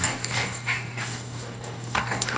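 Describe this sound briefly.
Boston terriers whimpering and panting, a string of short, soft whines and snuffles, eager to play.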